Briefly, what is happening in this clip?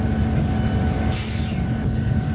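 Diesel locomotive running and rolling along the rails, heard from on board the locomotive: a steady drone with a few steady hum tones.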